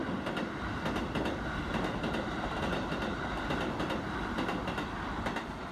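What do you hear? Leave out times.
Level-crossing warning alarm ringing in a steady repeated two-tone pulse.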